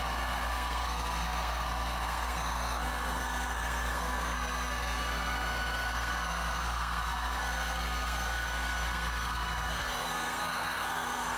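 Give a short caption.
Heat gun blowing hot air over freshly poured epoxy resin: a steady rush of air with a faint whine.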